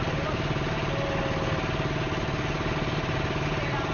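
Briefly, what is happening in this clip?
Motor boat's engine running steadily while under way: a constant drone with no change in speed or pitch.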